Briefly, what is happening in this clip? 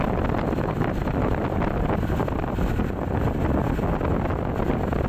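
Steady wind rush over the microphone of a motorbike ridden at about 55–60 km/h, mixed with the bike's engine and tyre noise.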